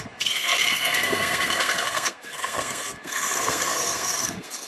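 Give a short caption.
Wood lathe turning.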